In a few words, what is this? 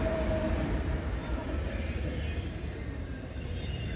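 freight train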